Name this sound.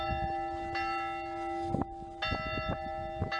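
church bell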